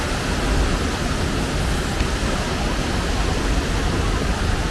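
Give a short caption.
Mountain stream cascading over boulders: a steady, loud rush of white water.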